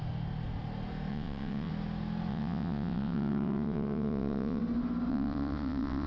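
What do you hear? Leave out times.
Honda CB500F's parallel-twin engine, heard onboard at track pace.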